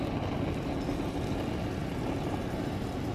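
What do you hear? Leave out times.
Hand-held LPG blowtorch flame burning with a steady rushing noise, over butter sizzling on a hot iron griddle.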